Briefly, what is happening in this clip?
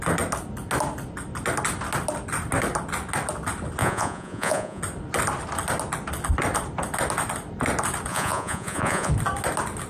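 Table tennis backhand rally: the ball clicking off the paddles and bouncing on the table in a steady, quick, unbroken rhythm of light clicks.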